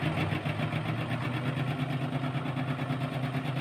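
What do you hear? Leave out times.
A portable rice thresher's small engine running steadily at a fast, even beat.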